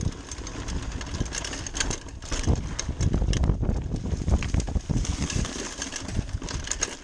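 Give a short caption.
Giant Talon 3 29er hardtail mountain bike ride down a dirt forest singletrack. Wind rumbles on the microphone in uneven surges, while the tyres crunch over the dirt and the bike's frame and parts rattle and knock over bumps.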